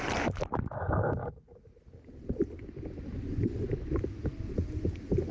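Rushing of a fast, clear stream that, after a couple of sharp knocks, turns into a muffled low rumble of current with faint ticks as the microphone goes under water.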